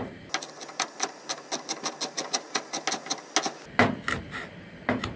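Cleaver slicing kaffir lime leaves into thin shreds on a wooden cutting board. Quick knife strikes come about six a second, then a few louder, slower chops near the end.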